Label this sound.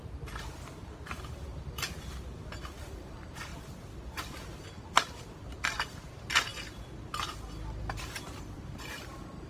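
hoe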